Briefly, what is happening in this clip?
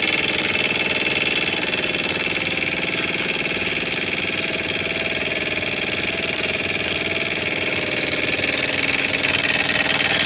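Microcosm M89 miniature steam engine running steadily on steam from its boiler, a fast even mechanical beat over a hiss.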